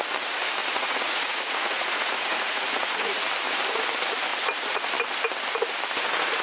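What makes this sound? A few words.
rain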